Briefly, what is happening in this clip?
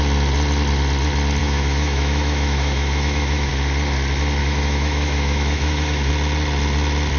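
BMW S1000 RR's inline-four engine idling steadily.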